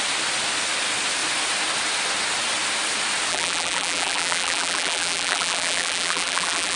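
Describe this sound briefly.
Water falling close by in a curtain of streams and drops, a loud, steady rushing splash.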